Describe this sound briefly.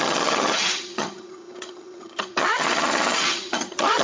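Pneumatic impact wrench hammering wheel lug nuts tight through a 7/8-inch, 140 ft-lb torque stick.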